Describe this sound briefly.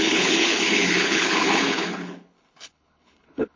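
Angle grinder driving a homemade grain crusher, running steadily with a high whine as grain feeds down from the bottle hopper until the hopper runs empty.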